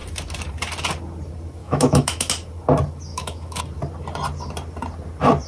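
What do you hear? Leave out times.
Flour poured from a plastic packet into a glass jar.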